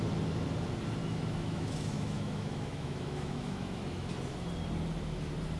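Diesel engine of a 2015 MAN Lion's City G articulated bus idling steadily while the bus stands, heard from inside the passenger cabin, with a brief hiss about one and a half seconds in.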